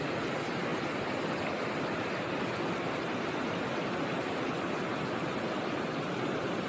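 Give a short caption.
River water rushing over shallow limestone ledges and small rapids: a steady, unbroken roar of flowing water.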